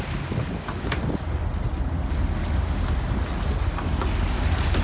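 Wind buffeting the microphone on an open boat, a steady low rumble, with a couple of faint clicks about a second in.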